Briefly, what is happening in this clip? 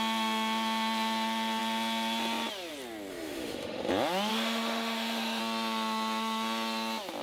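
Pole saw cutting a notch into an overhead limb.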